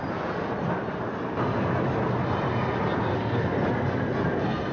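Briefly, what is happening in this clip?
Jet aircraft flying over in formation.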